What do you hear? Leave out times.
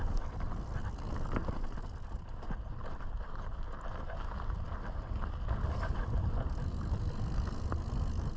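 Mountain bike riding down a dry dirt and rocky singletrack: tyres rolling and crunching over dirt and stones, the bike rattling, with a few sharper knocks from rocks and roots, over a steady low rumble of wind on the camera.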